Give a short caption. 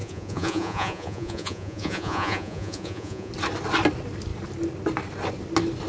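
Silicone spatula stirring thick chicken curry gravy in a pan: wet squelching and scraping strokes at irregular intervals.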